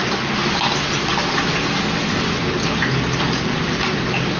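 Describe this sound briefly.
A metal spoon scraping and tapping against a ceramic mug, with soft wet drips, as thick whipped coffee foam is spooned out onto milk in a glass.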